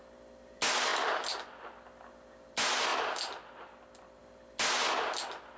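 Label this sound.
revolver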